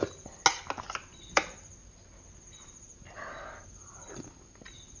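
Close-miked eating: a spoonful of rice noodles and squid salad taken into the mouth and chewed, with several sharp lip smacks and mouth clicks in the first second and a half and a short slurp of noodles about three and a half seconds in.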